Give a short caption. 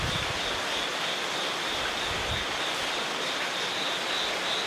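Insect chorus trilling in a steady, evenly pulsing high tone over a background hiss.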